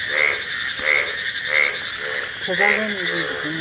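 Frogs calling in a steady chorus, a call repeating about three times every two seconds. A short voice-like sound comes in about three seconds in.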